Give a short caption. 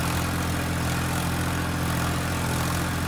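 Massey Ferguson 241 tractor's three-cylinder diesel engine running steadily under the load of a rotavator, holding its revs without dropping.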